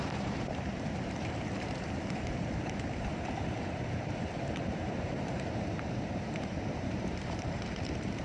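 Typhoon rain pouring steadily onto a flooded road, with scattered drop ticks and the storm wind rumbling on the microphone.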